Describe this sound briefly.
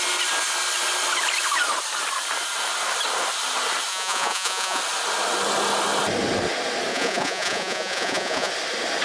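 Volvo crawler excavator and Volvo articulated dump truck at work, with diesel engines running as the excavator digs and loads the truck.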